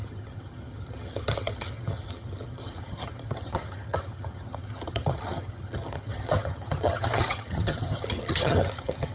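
Cardboard product box being handled and its flap opened: scattered taps, scrapes and rustles of card, with a sharper knock near the end.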